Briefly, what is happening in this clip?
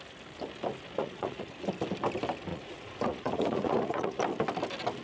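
A bicycle ridden over an uneven path, rattling and knocking irregularly, with rumbling ride noise picked up by a chest-mounted camera.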